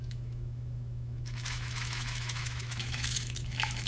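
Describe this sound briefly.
Star-shaped plastic sequin confetti poured from a small plastic cup into a glass bowl of clear slime.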